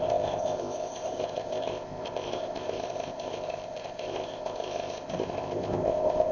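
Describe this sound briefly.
A steady mechanical drone with a rattling edge, heard underwater, slowly rising and falling in loudness.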